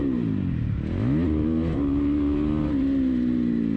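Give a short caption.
2019 Husqvarna FC350 four-stroke single-cylinder dirt bike engine under way, revving up and down as the throttle is closed and opened. The pitch falls and climbs back several times over the stretch.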